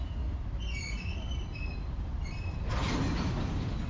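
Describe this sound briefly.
Long freight train rolling past at a level crossing: a steady heavy rumble of wagon wheels on the rails with scattered clicks.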